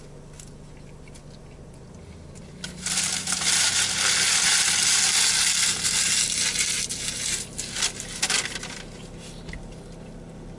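Paper sandwich wrapper rustling and crinkling as it is handled, loudest from about one and a half to six and a half seconds in, with two sharp clicks a little later, over a steady low hum.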